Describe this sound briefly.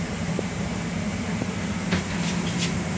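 Steady low hum and hiss of a Long Island Rail Road M7 railcar heard from inside its small restroom, with a few sharp clicks and knocks scattered through it.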